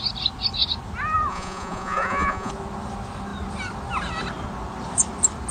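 Recorded animal calls played back through a tablet's small speaker from a sound board: a quick run of high chirps, then several arching, rising-and-falling calls, and a few very high short peeps near the end.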